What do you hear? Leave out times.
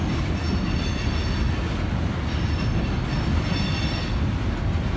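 Freight train of open-top hopper cars rolling past, a steady low rumble of wheels on rail.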